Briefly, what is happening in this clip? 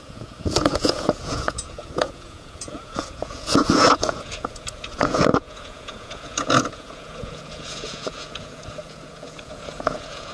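Steady wind and water noise on a small handheld camcorder's microphone aboard a boat.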